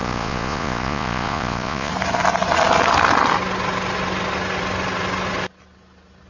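A car idles steadily while its tyre rolls over food items. A loud crackling crunch of many sharp cracks comes between about two and three and a half seconds in, as the items are crushed and burst under the tyre. The engine sound cuts off abruptly near the end.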